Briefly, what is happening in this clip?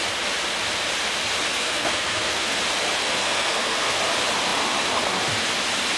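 Steady rushing of water, an even wash of noise that holds at one level.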